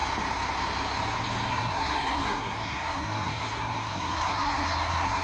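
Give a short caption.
B-double (superlink) truck reversing, its diesel engine running steadily at low revs, with its reversing alarm sounding repeatedly over the engine.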